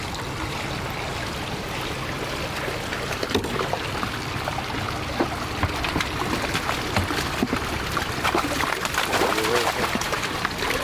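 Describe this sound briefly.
Water pouring and trickling out of a sunken car as it is winched out of the river, with small splashes and drips throughout. A low steady engine hum runs underneath.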